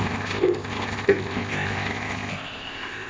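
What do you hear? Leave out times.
Mahindra 265 DI tractor's three-cylinder diesel engine running steadily under load as it hauls a loaded trolley up a steep dirt slope.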